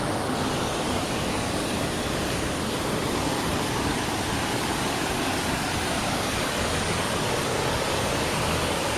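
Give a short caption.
Mountain river rapids rushing over rocks: a steady, even sound of white water.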